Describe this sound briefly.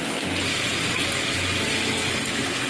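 Pork and onions sizzling in a hot frying pan as the leftover ginger-soy marinade is poured in: a steady, even hiss.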